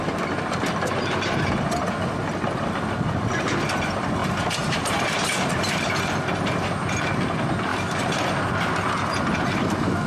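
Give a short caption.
2005 Hitachi Zaxis ZX200LC excavator travelling on its steel tracks: its Isuzu six-cylinder turbo diesel runs steadily under load while the track links and grouser pads clank and rattle irregularly.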